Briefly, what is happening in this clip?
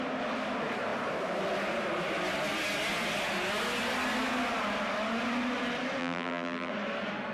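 Two midget race car engines running hard around a dirt oval, their pitch rising and falling as they accelerate down the straights and ease off into the turns.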